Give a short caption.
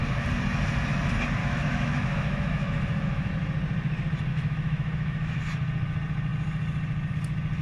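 Škoda-built BDZ electric locomotive hauling a freight train of tank-container wagons, running with a steady whine over a low rumble.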